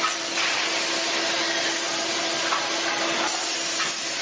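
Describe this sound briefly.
Automatic ice cream cup filling line running: a steady machine hiss and hum with a constant tone, with a few light clicks here and there.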